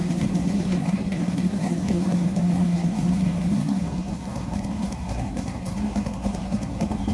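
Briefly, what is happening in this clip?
Small-block Mopar V8 of a 1968 Dodge Dart drag car idling steadily, built to about 530 horsepower.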